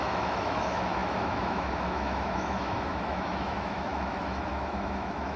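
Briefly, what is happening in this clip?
JR 205-series electric commuter train accelerating away.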